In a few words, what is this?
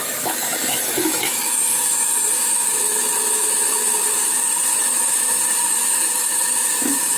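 faucet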